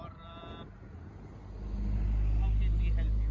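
A motor vehicle passing close by: a low engine hum that swells up about two seconds in, becoming the loudest sound, and eases off toward the end.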